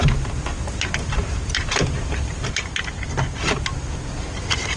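Scattered sharp clicks and light rattles, about eight in all, as an old, dried-out fuel-injection wiring harness and its plastic fittings are worked loose by hand.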